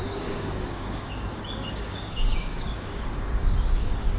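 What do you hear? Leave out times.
Outdoor ambience of many small birds chirping over a steady hiss.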